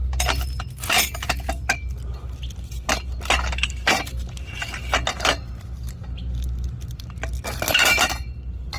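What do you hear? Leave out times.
Metal bell-tent poles clinking and clanking against each other as they are handled and pulled apart by hand: a string of separate knocks and rattles.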